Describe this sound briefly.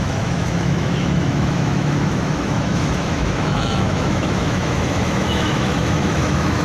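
Steady motor-vehicle engine noise: a low hum under a broad, even rushing sound, unchanging throughout.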